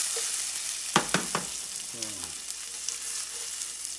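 Shallots sizzling in a hot sauté pan, the sizzle loudest as the pan is tossed, then settling to a steady hiss. A few sharp knocks about a second in and again near the end as the pan is moved on the glass cooktop.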